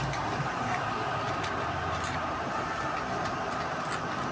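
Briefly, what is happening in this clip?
Emery paper scratching as it is rubbed by hand around the copper commutator of a two-wheeler self-starter motor's armature, cleaning off the black deposit that keeps the starter from working. A steady mechanical hum runs underneath.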